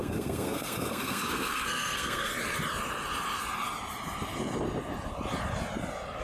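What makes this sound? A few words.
model jet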